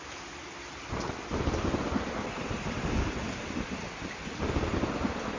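Thunder rumbling, starting suddenly about a second in and rolling on in loud low surges.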